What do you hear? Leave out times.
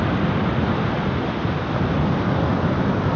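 Rough surf breaking and washing on the shore in a steady rush, with wind on the microphone.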